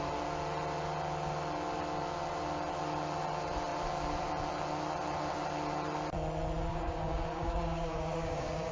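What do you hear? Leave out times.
DJI Phantom 3 Advanced quadcopter's motors and propellers whining.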